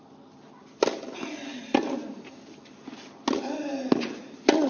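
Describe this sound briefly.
Tennis ball struck with rackets and bouncing on a clay court.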